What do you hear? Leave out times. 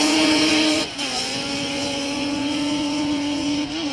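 Yamaha Banshee 350 quad's two-stroke twin engine accelerating hard through the gears, its pitch climbing and dropping at each shift, in two runs.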